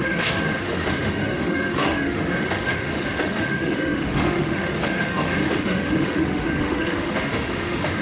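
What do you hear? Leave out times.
Freight train wagons rolling past: steel wheels running on the rails in a continuous rush, with a few sharp clicks over the rail joints and a thin steady high ring above the noise.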